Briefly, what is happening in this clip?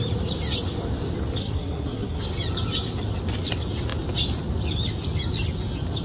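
Eurasian tree sparrows chirping continuously in quick short notes over a low outdoor hum.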